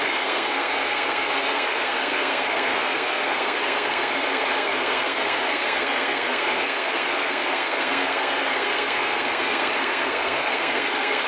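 Steady, even hiss of background noise with no change in level and no animal sounds heard above it.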